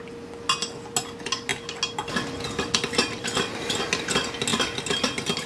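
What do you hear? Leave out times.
Metal teaspoon stirring coffee in a ceramic mug.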